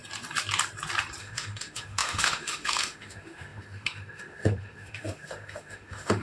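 Plastic packaging bag rustling as a small cooling fan inside it is handled and packed back into a cardboard box. Two sharp knocks come in the second half.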